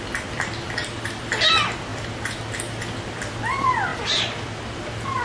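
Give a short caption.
Cats eating from a bowl with small wet lapping clicks.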